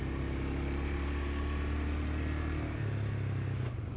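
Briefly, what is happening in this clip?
Quad bike (ATV) engine running under way on a dirt road, heard from on board. The engine note shifts a few times as the ride goes on.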